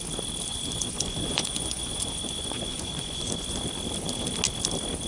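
Split-log campfire burning, with two sharp pops of crackling wood, about one and a half seconds in and again about four and a half seconds in. A cricket trills steadily in the background.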